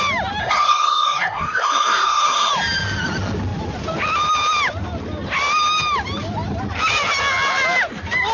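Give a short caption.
Roller coaster riders screaming: a string of long, high-pitched screams from several voices, one after another and sometimes overlapping, over a steady rush of wind noise on the microphone.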